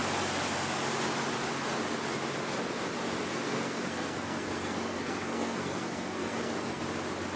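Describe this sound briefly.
Steady rush of water and spray from a fast-running boat's hull and wake, over the steady drone of its twin Caterpillar C-32 ACERT diesel engines.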